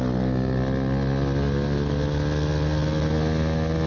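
Bajaj Pulsar NS200 single-cylinder engine under throttle, its exhaust loud with the dB killer (baffle) removed. The pitch climbs slowly, then dips briefly near the end and holds steady again.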